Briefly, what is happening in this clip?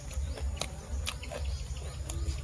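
Close-up eating sounds: a man chewing raw beef and fresh greens, with irregular sharp mouth clicks and smacks over a steady low hum.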